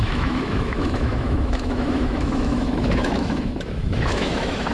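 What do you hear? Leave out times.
Mountain bike ridden fast along a dirt trail: wind buffeting the camera microphone in a steady rumble, tyres running over the dirt, and frequent sharp knocks and rattles from the bike over bumps.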